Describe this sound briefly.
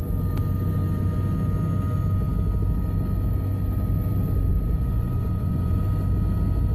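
Helicopter turbine engine and rotors running steadily on the ground, heard from inside the cabin: a loud low drone with a thin high whine above it.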